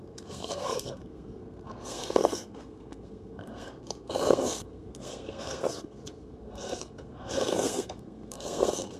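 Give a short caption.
Close-miked eating of crab noodle soup (bún riêu cua).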